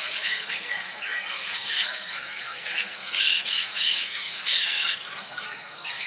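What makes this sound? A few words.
insects and birds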